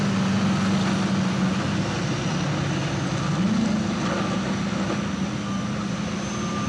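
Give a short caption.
Heavy diesel engines of earthmoving machines (off-road dump trucks and loaders) running steadily, the engine note stepping up and down several times as they work.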